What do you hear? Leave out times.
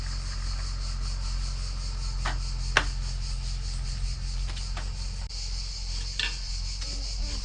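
Insects chirring steadily and high-pitched.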